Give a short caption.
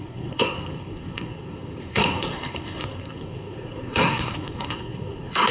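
A metal spoon clinking and scraping against a glass baking dish of roasted chicken and its juices, in five separate bursts.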